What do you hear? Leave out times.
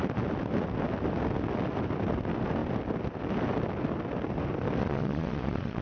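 Loud, steady wind buffeting a helmet camera's microphone on a motorcycle at highway speed, with the bike's engine and tyre noise underneath.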